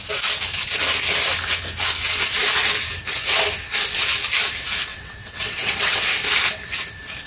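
Thin white wrapping being crinkled and pulled open by hand, a dense run of rustles and small tearing sounds that thins out near the end.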